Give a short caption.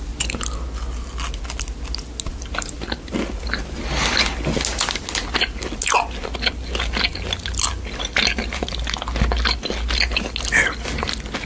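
A sugar-coated cider gummy being chewed close to the microphone.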